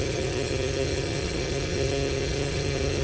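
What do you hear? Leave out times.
Steady electrical mains hum with faint hiss, unchanging throughout; no tool clicks or knocks stand out.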